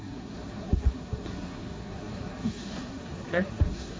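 Steady low mechanical hum of a meeting room picked up through the room's microphones, with a few soft low thumps about a second in and again later.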